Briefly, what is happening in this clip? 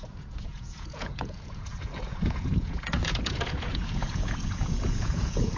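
Wind buffeting the microphone.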